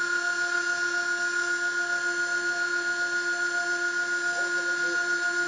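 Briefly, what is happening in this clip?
High-speed spindle motor of a CNC rotary-axis wood engraver running with a steady high-pitched whine, its small bit cutting into a slowly turning wooden cylinder.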